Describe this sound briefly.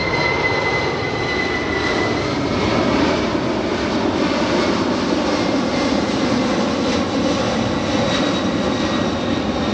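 Steady high-pitched jet turbine whine with fixed tones.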